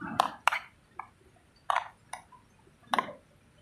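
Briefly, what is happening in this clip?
A spoon scraping and clinking against the pan of a German army mess kit while minced meat is stirred, in irregular clusters of sharp knocks with short pauses between.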